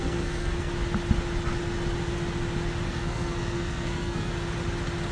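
Steady mechanical hum with one constant tone, from an idling vehicle or station equipment. A couple of faint knocks come about a second in.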